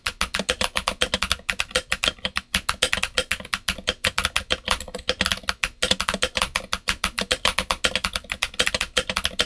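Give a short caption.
Steady fast typing on a Redragon K530 mechanical keyboard fitted with Gazzew U4Tx tactile switches, SA-profile ABS keycaps, switch pads, a Tempest mod and felt: a dense stream of keystrokes with a few brief pauses.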